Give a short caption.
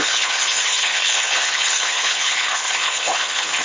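Hot oil in an iron kadai sizzling steadily around aubergine, potato and tomato pieces just added to fried onions, with scattered crackles.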